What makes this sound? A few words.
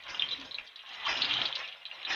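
frying oil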